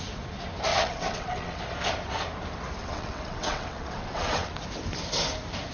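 Outdoor background noise: a steady low rumble with about five or six soft knocks and scuffs spread through it.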